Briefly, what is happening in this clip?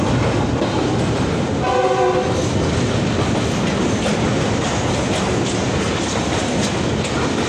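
Parcel train hauled by a diesel locomotive running through close by at speed, its wagon wheels clattering over the rail joints.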